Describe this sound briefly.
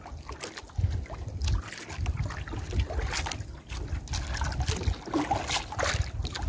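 Nylon gill net being handled as fish are worked free of the mesh: scattered clicks and rustles, over a gusty low rumble of wind on the microphone.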